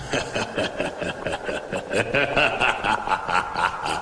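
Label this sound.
laughter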